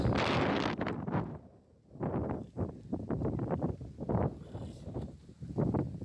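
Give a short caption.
Strong wind buffeting a phone's microphone in loud, irregular gusts.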